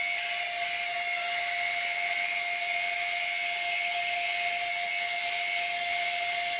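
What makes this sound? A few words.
bandsaw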